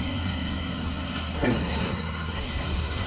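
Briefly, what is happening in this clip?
Rollback tow truck unloading a burned-out car.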